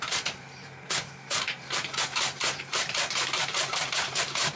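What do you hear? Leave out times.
A vegetable pushed by hand over the blade of a stainless-steel mandoline slicer in short slicing strokes.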